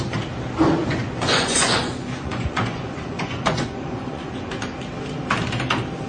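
Typing on a computer keyboard: scattered, irregular key clicks, with a brief louder noisy rustle around one and a half seconds in.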